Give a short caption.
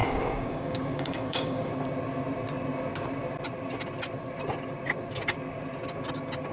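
Metal rotary-table parts and hand tools handled on a workbench.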